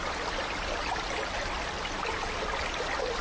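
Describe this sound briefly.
Shallow stream running over pebbles, a steady babbling with fine trickling.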